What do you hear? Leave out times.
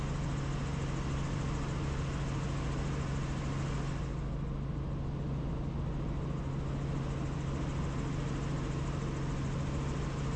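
Light helicopter in flight heard from inside the cabin: a steady, loud drone of engine and rotor with a strong low hum under a rushing hiss.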